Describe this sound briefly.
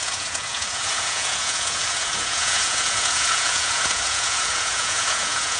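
Minced garlic and ginger sizzling in hot oil in a nonstick frying pan, stirred with a wooden spatula.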